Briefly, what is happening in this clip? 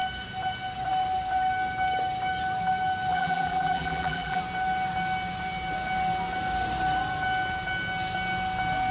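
Railway level-crossing warning siren holding one steady high tone, signalling that the barriers are coming down for an approaching train. Underneath is a steady low rumble of motorcycle and car engines waiting at the crossing.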